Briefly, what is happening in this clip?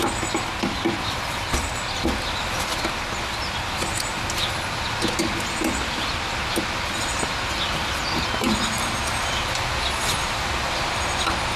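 Hand tools clicking and knocking against metal at irregular intervals while cotter pins are pulled and castle nuts loosened on a car's front suspension, over a steady low hum.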